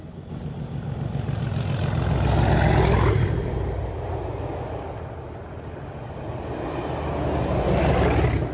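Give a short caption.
Colas Rail Class 37 diesel locomotive 37612 approaching at speed, its English Electric V12 engine growl building.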